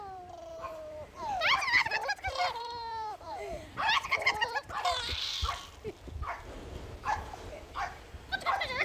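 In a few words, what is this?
baby laughing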